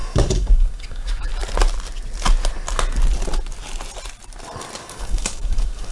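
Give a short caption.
A sealed box of baseball cards being torn open and handled: a run of short, sharp rips and crackles of its wrapping and cardboard.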